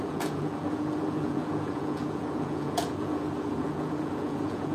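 LG WMN 6510 N front-loading washing machine running near the end of a 90° cotton programme: a steady machine hum with a low drone, and a sharp click about every two and a half seconds, three times.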